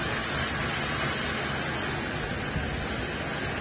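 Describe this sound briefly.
YC900 wire mesh sleeve knitting machine running with a steady mechanical noise.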